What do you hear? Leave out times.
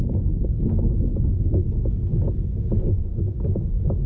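Kayak moving across a lake, heard from a camera fixed to its hull: a steady low rumble of water along the hull with a faint steady drone and many small ticks and splashes.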